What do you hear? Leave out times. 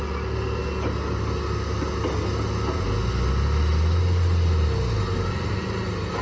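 Heavy excavator's diesel engine running steadily under work.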